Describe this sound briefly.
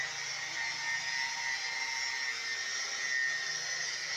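Angle grinder cutting through steel rebar: a steady high motor whine over a rasping grinding hiss.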